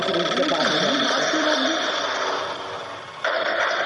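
Hindi film soundtrack playing: a man's voice over a steady hiss-like background, which fades a little, then jumps back louder near the end.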